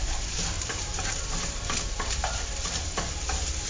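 Rice coated in egg yolk sizzling in a frying pan while chopsticks stir it, with irregular clicks and scrapes of the chopsticks against the pan.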